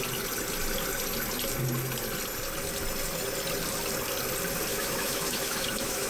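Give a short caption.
Tap water running steadily from a faucet, splashing onto a gloved hand and into a stainless steel sink.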